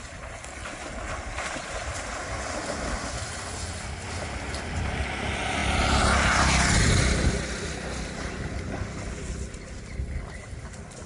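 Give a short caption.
Small Honda motorbike engine running, with wind buffeting the microphone.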